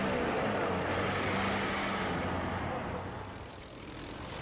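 Motor vehicle engine running with a steady low hum, fading away about four seconds in.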